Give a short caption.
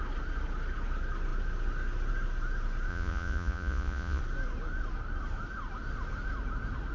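An emergency vehicle's siren sounding a fast, repeating up-and-down yelp.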